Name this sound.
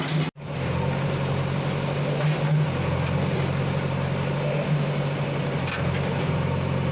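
backhoe loader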